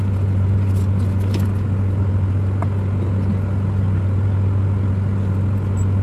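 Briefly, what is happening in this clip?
A steady low hum, with a few faint clicks and knocks from particleboard cabinet panels being handled and fitted together.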